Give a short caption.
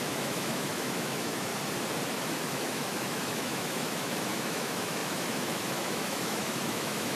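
River in flood pouring over a weir: a steady, unbroken rush of turbulent water.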